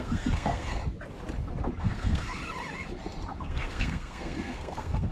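Wind buffeting the microphone in an irregular low rumble, with sea water lapping against the side of a small boat.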